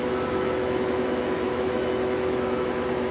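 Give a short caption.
Steady ambience of a casino-lined pedestrian street: a constant hiss and hum with several held tones that fade in and out.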